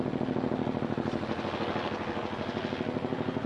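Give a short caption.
Helicopter flying overhead, its rotor chopping in rapid, even beats.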